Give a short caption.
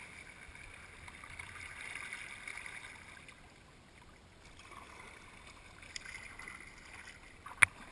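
Kayak paddle strokes and water splashing and lapping against a kayak's hull on flat water.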